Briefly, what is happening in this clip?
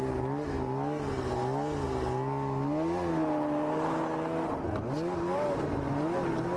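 Arctic Cat ZR 800 snowmobile's two-stroke twin engine running loud under throttle.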